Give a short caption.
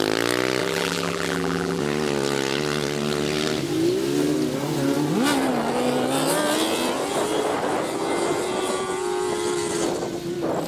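Several racing ride-on lawn mowers going round a dirt track, their engines revving up and easing off over and over, the pitch rising and falling as they accelerate out of the bends and pass by.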